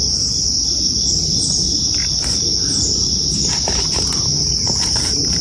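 Steady high-pitched insect chorus from the surrounding woods, a continuous shrill drone with a fainter pulsing layer above it. Under it sits a low rumbling background with a few faint clicks.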